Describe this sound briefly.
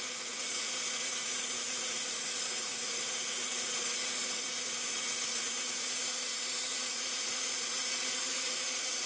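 Toolpost-mounted drill motor on a mini lathe spinning a centre drill into a brass tube, spotting an off-centre hole.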